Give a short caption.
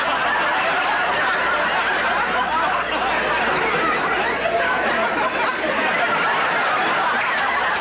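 A studio audience laughing loudly and without a break, mixed with the cast's own laughter.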